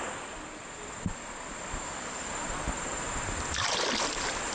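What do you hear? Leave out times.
River water splashing and sloshing around a tube floating down a river rapid.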